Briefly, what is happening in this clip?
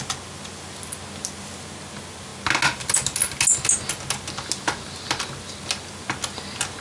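Light clicks and taps of a small Phillips screwdriver and tiny screws against the battery and frame of an opened Lenovo ideapad laptop as the screws are put back in. The clicks are sparse.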